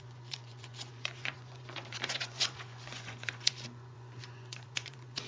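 Pages of a paper comic book being handled and turned: scattered soft paper rustles and small clicks, over a steady low hum.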